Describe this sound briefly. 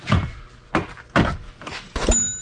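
A series of knocks and thunks as rubber weather stripping is pulled loose from a truck's door opening.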